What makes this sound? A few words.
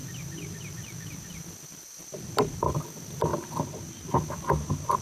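kayak hull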